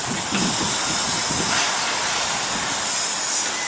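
Steam locomotive letting off a steady hiss of steam as it moves slowly along the track, with some uneven low rumble in the first couple of seconds.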